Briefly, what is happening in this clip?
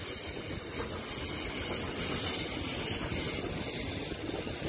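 Korail Line 1 electric commuter train running past at close range.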